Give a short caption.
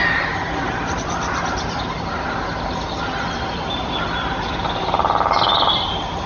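Lesser spotted woodpecker drumming on a tree.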